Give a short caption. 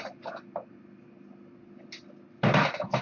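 Kittens playing with plastic toys: irregular clatter, clicks and knocks.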